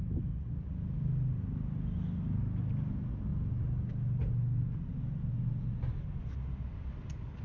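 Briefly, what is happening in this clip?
Steady low rumble of city street traffic.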